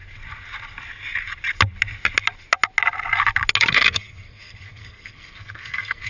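Overhanging branches and leaves scraping and knocking against a small boat as it is pushed through them. A run of sharp knocks and snaps about two to three seconds in, then a dense rustling scrape that stops about four seconds in.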